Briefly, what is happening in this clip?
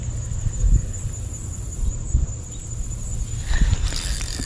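Spinning reel being cranked to bring in a hooked fish or turtle, with low knocks and rumble from handling the rod, over a steady thin high insect buzz.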